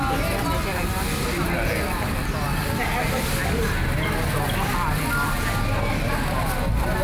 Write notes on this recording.
Traffic Sound, Birdsong, Morning elderly and greengrocer